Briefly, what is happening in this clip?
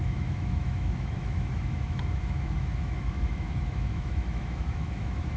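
Cabin noise inside a Boeing 777-300ER as it taxis.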